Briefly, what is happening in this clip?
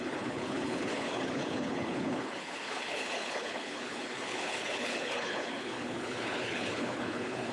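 Double-stack intermodal well cars of a freight train rolling past close by, their steel wheels clattering over the rail joints. A faint high squeal comes and goes.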